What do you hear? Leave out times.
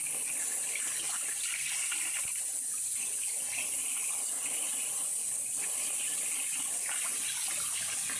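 Garden hose spray nozzle jetting water into a plastic bin, splashing onto a submerged wire-mesh cage and the water surface: a steady, loud hissing rush of water.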